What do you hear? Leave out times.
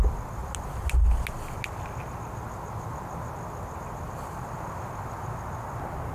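Night ambience with a faint, steady high-pitched insect trill.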